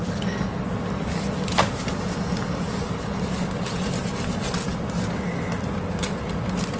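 Parchment paper and rolled puff pastry being handled and smoothed flat on a baking tray: light rustling and crinkling over a steady low hum, with one sharp click about one and a half seconds in.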